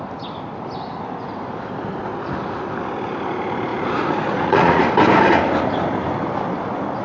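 Street background noise with a motor vehicle passing close by. Its sound swells and peaks sharply, loudest about four and a half seconds in, then fades.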